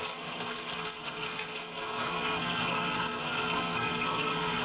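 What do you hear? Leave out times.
Parts-washer pump running and cleaning fluid pouring into the sink: a steady rush of liquid with a faint hum under it.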